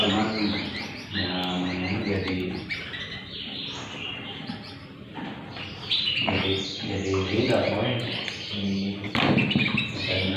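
Many caged canaries chirping and trilling at once, in short overlapping high notes. Near the end there is a single sharp knock.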